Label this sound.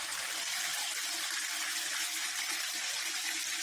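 running water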